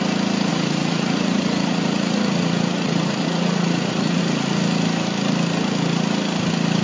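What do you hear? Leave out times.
Sewer jetter's engine running steadily at a constant speed while the jetter nozzle clears a clogged sewer line.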